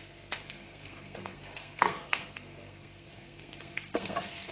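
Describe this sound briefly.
Hot coconut oil with tempered mustard seeds, urad dal and dried red chillies sizzling as freshly grated coconut is tipped in by hand from a steel plate, with scattered sharp pops.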